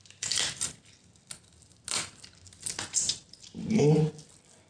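Raw chicken wing meat and skin being torn and pulled back along the bone by hand, in several short tearing bursts.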